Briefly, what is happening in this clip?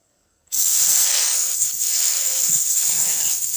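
Gravity-feed spray gun with a 1.7 mm tip spraying filler primer.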